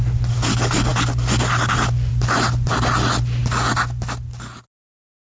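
Marker pen writing: a run of short scratchy strokes, over a low steady hum. It cuts off suddenly about four and a half seconds in.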